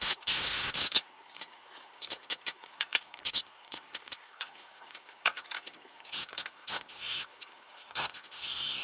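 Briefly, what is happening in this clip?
Hand-tool handling at a wooden workbench: many short clicks and scrapes as drill bits, tools and a steel saw plate are picked up and set down.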